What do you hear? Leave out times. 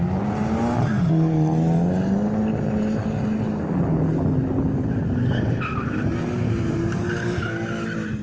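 A drift car's engine revving hard and dropping again and again as it slides through the corners, with its tyres skidding and squealing.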